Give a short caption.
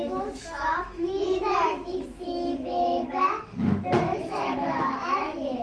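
A group of young children's voices singing together in Hungarian.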